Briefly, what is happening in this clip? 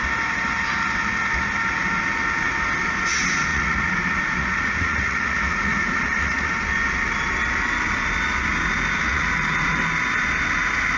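HO-scale model diesel locomotives pulling a freight train along the layout track.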